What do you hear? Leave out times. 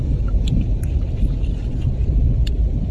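A shell being lifted out of a shallow tide pool by gloved hands: small splashes and clicks of shell and stone.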